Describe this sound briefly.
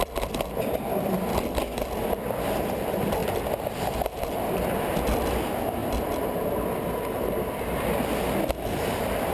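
Steady rolling noise of a bicycle riding along a concrete bridge sidewalk, picked up by a handlebar-mounted camera, with traffic passing alongside. Now and then a sharp click or knock from the bike and its mount going over bumps.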